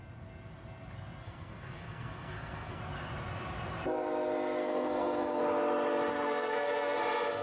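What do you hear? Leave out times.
CN freight train's multi-tone air horn sounding three long blasts as the train approaches, the last the loudest.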